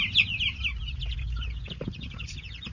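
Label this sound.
chicks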